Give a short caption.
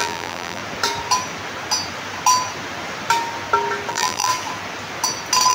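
Small cowbell on a grazing cow's neck clinking irregularly as the animal moves its head, short metallic rings coming a few at a time with gaps between, faint over a steady hiss.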